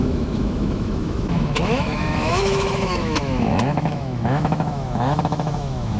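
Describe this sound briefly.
Motorcycle engine repeatedly revving up and dropping back, its pitch climbing and falling several times.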